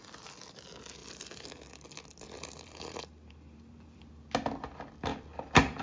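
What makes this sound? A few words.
pouring water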